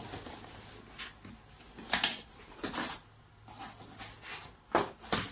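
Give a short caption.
A cardboard laptop box being opened by hand. Tape is pulled and the flaps scrape and rustle in irregular bursts.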